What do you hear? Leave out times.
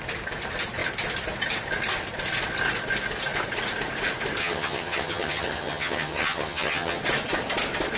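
Belt-driven sugarcane crushing mill running steadily, its geared rollers crackling and clicking densely as cane stalks are fed in and crushed for juice.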